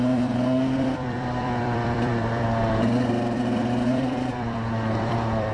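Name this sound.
dirt bike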